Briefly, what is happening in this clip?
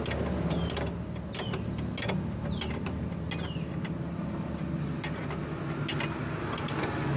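Sharp metallic clicks and clinks, irregularly spaced, of a wrench working the bolts of a Hyundai Atoz's front brake caliper. They sound over a steady low hum.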